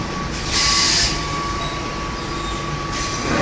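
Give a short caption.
Paper-pulp egg tray moulding machine running through its regular cycle.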